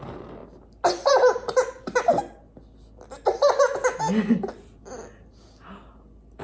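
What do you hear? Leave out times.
A baby belly-laughing in bursts.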